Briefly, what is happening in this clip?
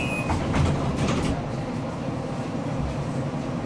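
Tram door-closing warning.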